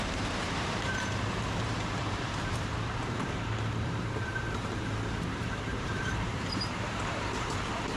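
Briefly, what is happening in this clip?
Miniature park train running steadily along its track: a continuous rumble from the wheels and rail with a constant low drone.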